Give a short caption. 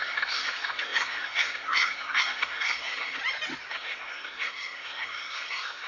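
A flock of birds calling all at once: a dense, continuous mass of overlapping honking calls.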